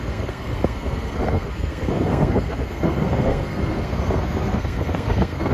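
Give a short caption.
Wind buffeting the microphone over the steady rumble of a moving vehicle, with a faint steady whine above it.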